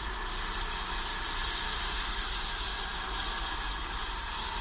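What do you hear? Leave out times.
Go-kart engine running at racing pace, its note rising and falling with the throttle through the corners, heard from a helmet-mounted camera with a heavy low rumble on the microphone.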